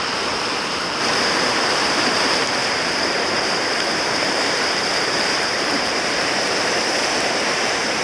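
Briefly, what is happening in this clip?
Rushing, breaking river water churning around an open canoe as it plays on a standing wave, a steady noisy wash.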